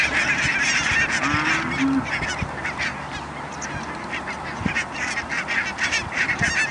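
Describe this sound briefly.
A large flock of barnacle geese calling continuously, a dense chatter of many overlapping honks.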